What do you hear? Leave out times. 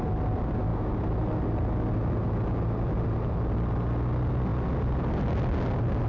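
BMW R1200RS boxer-twin engine running steadily while riding, mixed with wind and road noise on the bike-mounted microphone.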